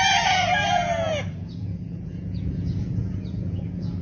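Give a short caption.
Gamefowl roosters crowing.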